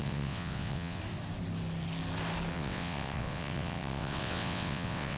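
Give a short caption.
Eight-cylinder demolition derby car engines revving hard and steadily under load as the cars push against each other.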